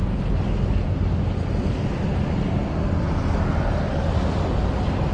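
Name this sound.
ship horn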